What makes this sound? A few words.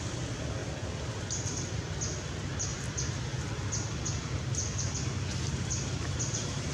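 chirping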